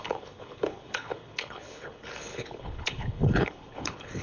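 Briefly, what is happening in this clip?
A person eating close to the microphone: chewing and biting, with many small sharp clicks and crunches and a few louder low thuds.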